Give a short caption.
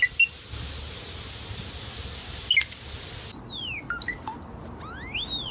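Blue jay calls: scattered whistled and squeaky notes, some gliding down in pitch and some rising and falling.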